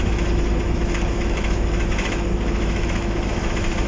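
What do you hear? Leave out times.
Optare Solo diesel single-deck bus under way, heard from inside the passenger saloon.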